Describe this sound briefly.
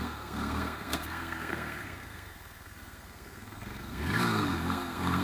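Honda Grom's 125 cc single-cylinder engine revved for wheelies.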